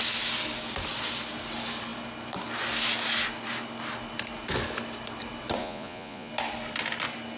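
Plastic crinkling at first, then a series of sharp clicks and snaps as a snap-on plastic lid is pried off a plastic food storage container, the loudest snap about halfway through.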